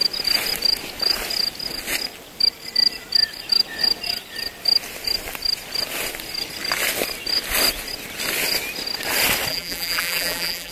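A cricket chirping steadily in short, even, high-pitched pulses, about four a second. Faint rustling and steps through grass join in over the second half.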